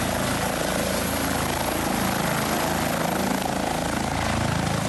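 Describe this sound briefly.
Twin-turbine Eurocopter EC135 medical helicopter running on the ground, with a steady rotor beat.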